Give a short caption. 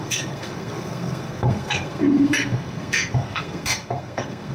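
Butcher's cleaver chopping mutton on the bone and striking a wooden chopping block.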